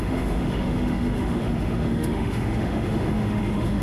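Boeing 737-800's CFM56-7B jet engines and rolling airframe heard from inside the cabin beside the wing, running loud and steady as the airliner moves along the runway after landing, with a low hum that drifts slightly in pitch.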